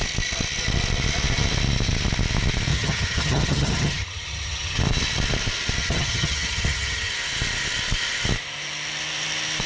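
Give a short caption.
Angle grinder with a thin cut-off disc cutting steel plate.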